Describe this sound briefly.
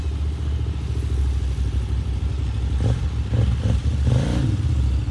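Two twin-cylinder adventure motorcycles, a Ducati DesertX and a KTM 990 Adventure, riding off-road over rough sandy ground. Their engine note starts faint and grows steadily louder as a bike climbs toward and close past, with uneven throttle surges and a few knocks.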